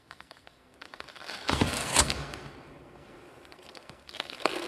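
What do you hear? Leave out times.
The back panel of a large cardboard car box being torn open and pulled away: two stretches of ripping and rustling cardboard, each with a sharp crack.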